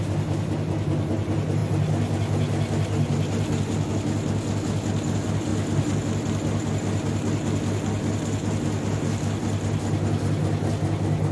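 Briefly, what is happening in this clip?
Azone AZ-SP300 paper-straw packing machine running at speed: a steady motor hum with a fast, even clatter from its wrapping and sealing mechanism.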